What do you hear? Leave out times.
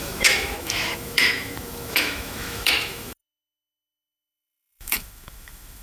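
A voice saying the pure, unvoiced phonics sound 'k' with no vowel after it.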